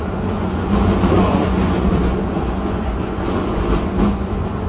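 Stockholm Tvärbanan tram running along its track, heard from inside the car: a steady low rumble of motors and wheels with a few faint clicks.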